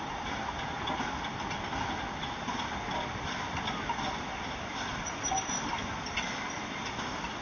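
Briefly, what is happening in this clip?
LMS Royal Scot class steam locomotive 46100 running past with its coaches: a steady hiss of steam over the rumble of the train.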